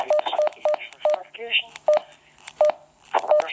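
Keypad beeps from an MD380 DMR handheld radio: about eight short, identical beeps at irregular intervals as the menu is scrolled down item by item.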